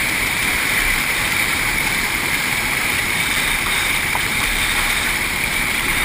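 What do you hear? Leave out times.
River rapids rushing steadily around a whitewater kayak running through them, with a couple of sharp clicks along the way.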